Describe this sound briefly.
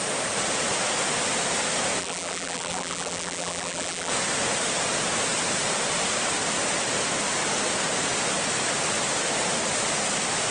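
Whitewater rapids rushing.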